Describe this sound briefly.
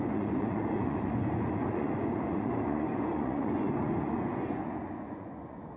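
An SNCF BB 22200-class electric locomotive and its train of flat wagons approach and pass at speed. The sound grows as the train nears.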